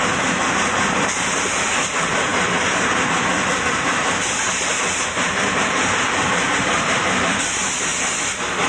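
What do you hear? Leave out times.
Cab of a K-36 narrow-gauge 2-8-2 steam locomotive working a heavy train upgrade.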